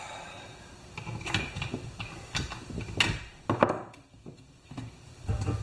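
Scattered clicks, taps and knocks of a plastic chainsaw and hand tools being handled and set down on a wooden workbench.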